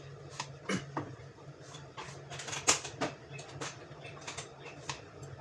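Kitchen knife slicing eggplant on a wooden cutting board: irregular knocks and clicks of the blade and pieces on the board, over a steady low hum.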